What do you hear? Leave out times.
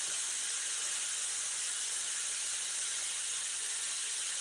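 Steady compressed-air hiss of a powder coating gun spraying red powder onto hanging parts.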